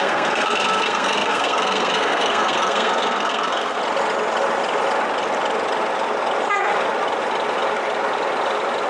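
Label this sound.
bus engine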